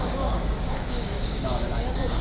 Taitung Station, Taiwan - In the station lobby
In the station lobby
Taitung City, Taitung County, Taiwan, 6 October 2014